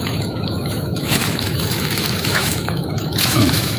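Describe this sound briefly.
Dry leaf litter and grass rustling and crackling as a hand reaches in and picks up a freshly beheaded eel.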